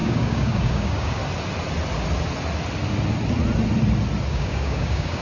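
A jet ski's engine running in the shallows, a faint hum under a steady rush of small waves breaking and wind on the microphone.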